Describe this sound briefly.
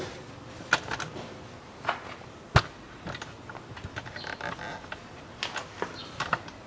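Irregular metallic clicks and taps of hand tools working the bolts of the shield on a CFMOTO CF500A ATV's front steering knuckle.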